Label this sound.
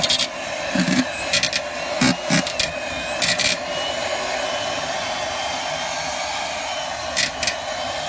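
hand mixer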